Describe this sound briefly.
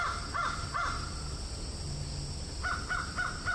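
Animal calls.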